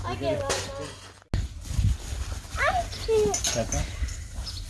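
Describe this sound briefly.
Brief, indistinct high-pitched children's voices calling out, over a steady low wind rumble on the microphone.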